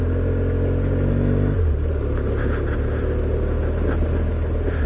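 BMW motorcycle engine running while riding along a dirt road. The engine note drops and softens about two seconds in, over steady road and wind noise.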